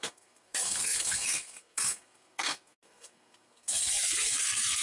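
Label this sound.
frying food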